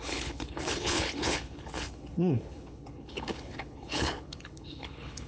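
A person slurping and chewing instant ramen noodles: several quick slurps in the first two seconds, a short hummed "mm" about halfway through, and another slurp shortly after.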